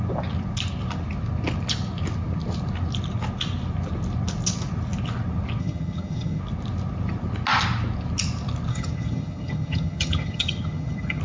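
Close-up eating of duck pieces: biting and chewing with small, scattered wet clicks and crunches. One sharp, loud crack comes about two-thirds of the way through, over a steady low hum.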